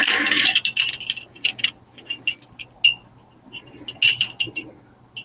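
Small clicks and clinks of a knotted pearl strand handled against a metal ruler while it is measured. The clicks come thickly at first, then as scattered ticks, with a short flurry near the end.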